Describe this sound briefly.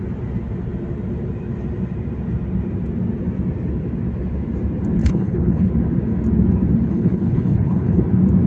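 Car cabin road noise while driving on a highway: a steady low rumble of tyres and engine.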